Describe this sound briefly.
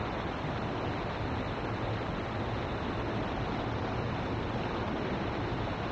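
Steady rushing of flowing river water, an even hiss with no break.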